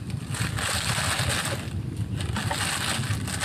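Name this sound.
plastic bag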